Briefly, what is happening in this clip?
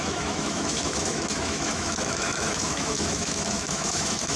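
Wildfire burning through trees and brush: a steady rushing noise with dense crackling and popping.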